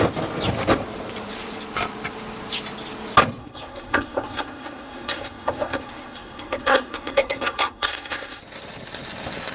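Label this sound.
arc welder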